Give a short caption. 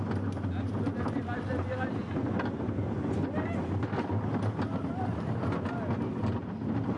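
Vekoma junior roller coaster train running along its steel track.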